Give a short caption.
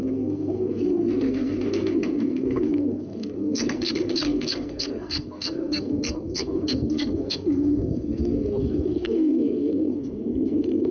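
A flock of fancy pigeons cooing together in a steady, continuous chorus.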